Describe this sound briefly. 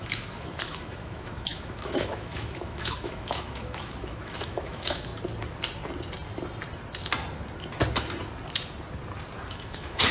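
Close-miked chewing and wet mouth sounds of a person eating spicy braised crucian carp with eggplant. Many short smacks and clicks follow one another irregularly.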